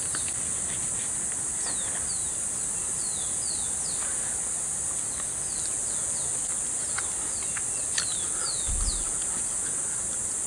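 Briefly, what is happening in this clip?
Steady high-pitched drone of an insect chorus, with many short falling bird chirps over it and a few light clicks and knocks.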